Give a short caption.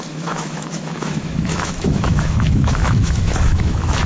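Footsteps crunching on a gravel path in a run of short, irregular steps.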